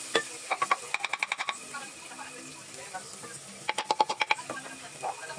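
A spoon stirring in a pot of frying food, clicking against the pot in two quick runs of rapid strokes, about ten a second, over a steady sizzle.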